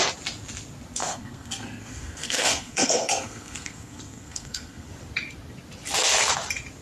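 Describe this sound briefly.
Handling noises from adjusting and tightening a bar end mirror on a motorcycle handlebar: scattered small clicks and taps, with several short scuffing rustles.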